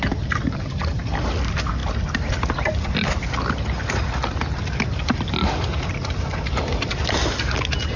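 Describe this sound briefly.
Pigs feeding at a feeder: faint grunts and chewing with scattered short clicks.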